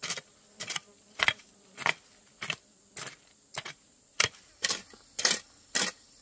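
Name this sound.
strikes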